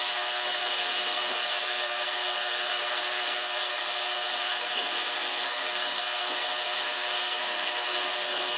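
Milling machine spindle running steadily with a 1.5 mm four-flute carbide end mill cutting a shallow slot about 1 mm deep; a faint, even hum with hiss.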